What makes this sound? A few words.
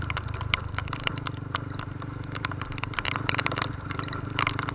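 rain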